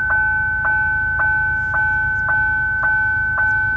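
Level-crossing warning bell ringing, about two strokes a second, with a steady high ring between strokes and a low rumble underneath. Near the end a lower chord of steady tones joins in.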